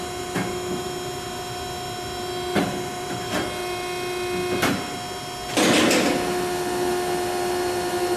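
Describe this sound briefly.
Fully hydraulic DAVI four-roll plate bending machine running with no plate: a steady hum and whine from its drive.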